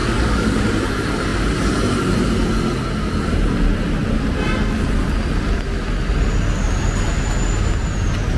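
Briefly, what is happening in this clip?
Busy city street traffic, with buses and cars running and passing on rain-wet roads: a steady, loud rumble with the hiss of tyres.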